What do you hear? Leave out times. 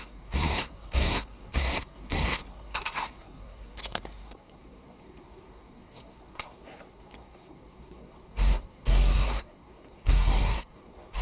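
Hand-held tufting gun running in short bursts, stopping and starting many times as it punches blue yarn into the backing cloth.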